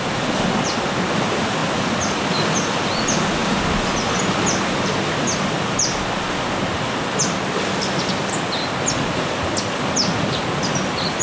Cape Tribulation, QLD, Australia - myall beach in the morning
by the edge of the thick, spindly coastal vegetation.
recorded with an AT BP4025 into an Olympus LS-100.